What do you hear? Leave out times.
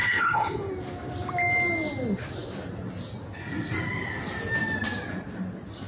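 Two cats caterwauling at each other in a territorial standoff: long, drawn-out yowls that rise and fall in pitch, one after another.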